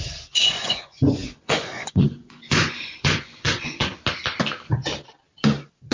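Soccer ball being juggled on the feet at home: a run of short thuds and taps, unevenly spaced about two a second. Between touches the sound drops to near silence, as video-call audio does.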